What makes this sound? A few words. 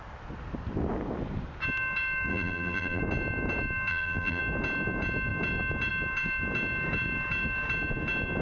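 crossing bell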